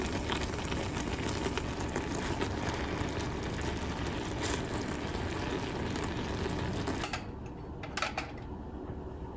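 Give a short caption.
A pot boiling on the stove, bubbling steadily with a fine crackle of small bursting bubbles.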